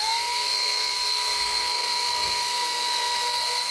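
Cordless drill boring a pilot hole into a eucalyptus stick. The motor whine rises briefly at the start as it comes up to speed, then holds one steady pitch.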